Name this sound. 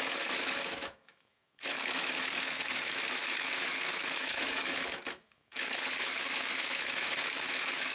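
impact wrench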